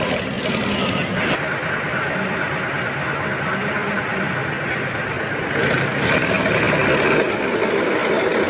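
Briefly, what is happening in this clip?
Heavy vehicle engines running under load in a tank-versus-tractor tug of war: a tracked armoured vehicle's engine and a tractor's, with crowd voices.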